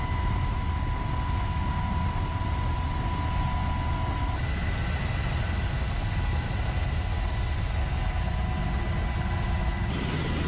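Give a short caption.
Steady cabin noise of a military rotorcraft in flight with its door open: a heavy rumble of engines and rotors with a steady high whine.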